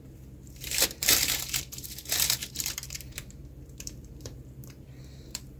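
Plastic piping bag crinkling as it is squeezed to pipe cream, a cluster of rustles lasting about two seconds, followed by a few light clicks and smaller rustles.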